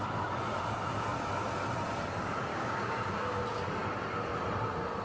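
Oslo SL95 articulated tram running past close by on its rails: a steady rumble with a thin, steady whine on top.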